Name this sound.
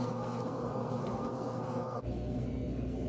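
hum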